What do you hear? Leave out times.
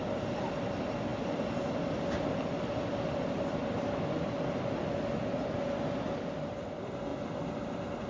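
Steady engine drone of the Köln-Düsseldorfer motor ship Stolzenfels heard from on board, with a constant mid-pitched hum under a noisy rush.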